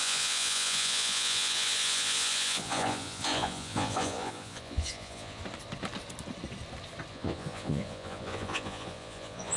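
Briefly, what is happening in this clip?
Kitchen cooking sounds.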